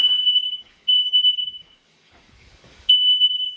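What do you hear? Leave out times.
Household smoke alarm sounding a steady high-pitched beep in the three-beep evacuation pattern.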